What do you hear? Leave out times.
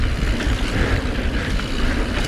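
Mountain bike riding down a dirt flow trail: steady wind rush on a GoPro, with tyres rumbling over the ground and scattered knocks and rattles from the bike.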